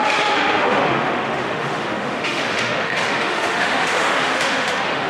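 Ice hockey game sounds in an echoing arena: a steady din of skates and voices, with several sharp clacks of sticks and puck.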